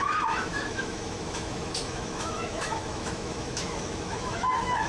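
Brief muffled, high-pitched voices, heard at the start and again near the end, with a few faint clicks in between over a faint steady hum.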